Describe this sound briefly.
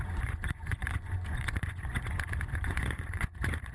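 Riding noise from a bicycle rolling along a paved road, picked up by a GoPro mounted on the bike: a loud, steady low rumble of wind buffeting and road vibration.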